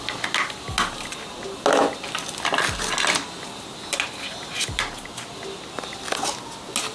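Micromax Unite 3's snap-fit plastic back cover being prised off and handled, then the battery pressed into its bay: a series of sharp plastic clicks and snaps, the loudest about one and a half seconds in.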